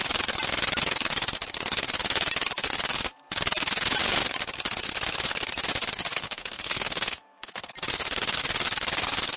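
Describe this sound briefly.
Wire balloon whisk beating thick whipping cream in a stainless steel bowl.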